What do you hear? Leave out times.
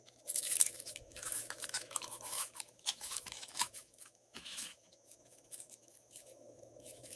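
Clear glitter slime being squeezed out of plastic cups and stretched and pressed by hand: irregular bursts of sticky popping and squelching.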